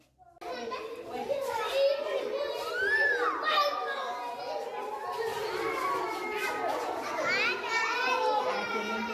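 A crowd of young children calling out and talking all at once, many voices overlapping close by. It starts after a near-silent gap of under a second at the start.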